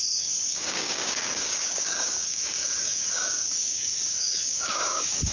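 Crickets and other night insects trilling steadily. Faint rustling, footstep-like sounds come about a second in, and a sharp click and a low thud near the end; the listeners take these for the sound of someone walking.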